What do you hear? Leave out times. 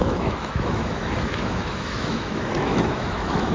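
Wind buffeting the microphone over the steady rumble of inline skate wheels rolling on asphalt.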